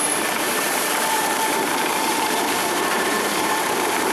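Bellagio show fountain's water jets and falling spray making a steady, loud rushing hiss.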